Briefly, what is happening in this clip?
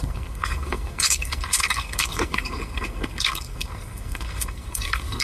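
Close-miked chewing and biting of a person eating, a steady run of small wet clicks and mouth sounds.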